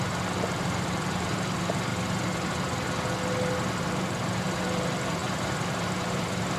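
Approaching diesel freight train, still some distance off: a steady low rumble under an even hiss, with no horn or other sudden sound.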